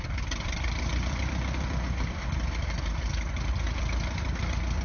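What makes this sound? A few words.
aircraft engine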